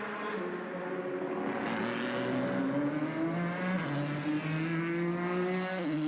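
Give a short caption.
Ford GT GTE race car's 3.5-litre twin-turbo V6 at speed on track, its pitch climbing and dropping sharply several times through gear changes as the car passes.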